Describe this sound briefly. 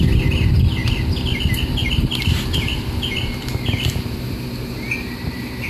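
A songbird singing.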